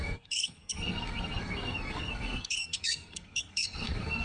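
Birds chirping in short bursts, over a steady wavering whine that rises and falls a few times a second.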